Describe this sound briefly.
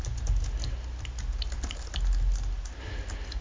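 Computer keyboard being typed on in short irregular runs of keystroke clicks, over a low steady hum.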